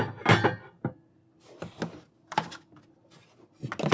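Hard plastic parts and cardboard packaging of a Starlink kit clattering and scraping as the stand and dish mast are lifted out of their box. A quick run of knocks comes first, then single knocks about a second in and a little past halfway, then another burst near the end.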